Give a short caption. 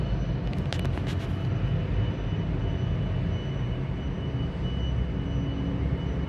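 Neoplan Transliner AN440A transit bus running as it pulls out and turns: a steady low diesel rumble.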